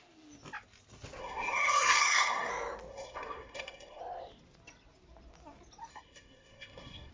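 One long animal call, rising in pitch at its start, about a second in and lasting over a second; after it, faint scattered clicks.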